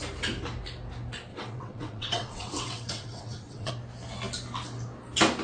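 Metal spoons and chopsticks clinking and scraping against a stainless steel serving bowl and tray during a meal, in many small clicks, with one louder knock near the end.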